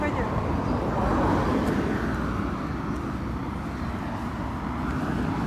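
Road traffic going by on a city street: a passing vehicle's noise swells about a half to one and a half seconds in and then fades, over a steady low rumble.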